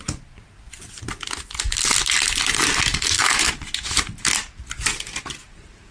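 A foil Pokémon card booster pack crinkling as it is torn open, loudest in the middle couple of seconds. After that come a few soft clicks and rustles of the cards being handled.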